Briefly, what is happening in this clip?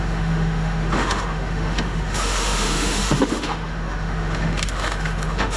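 Pilkemaster firewood processor running with a steady drone.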